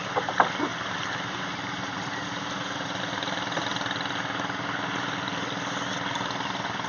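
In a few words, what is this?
boat motor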